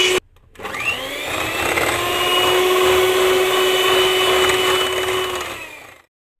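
Electric hand mixer whipping heavy cream, a steady motor whine. It cuts out briefly under half a second in, spins back up with a rising whine, runs evenly, then winds down and stops about five and a half seconds in, with the cream beaten thick.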